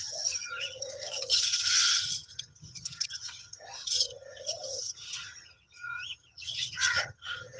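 Doves cooing three times, low and rounded, among short high chirps of small cage birds. About a second in, the loudest sound is a brief rushing rattle of millet seed being scooped and poured by hand into a feeding tray.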